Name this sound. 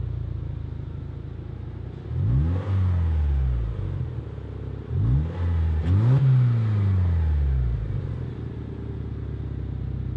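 car exhaust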